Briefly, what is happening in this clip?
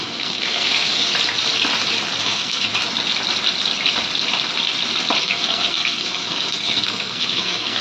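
Fish pieces shallow-frying in hot mustard oil, a steady sizzle with fine crackling.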